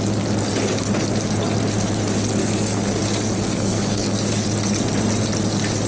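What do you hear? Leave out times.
Whole lemon sole sizzling in a hot pan drawn out onto the open oven door.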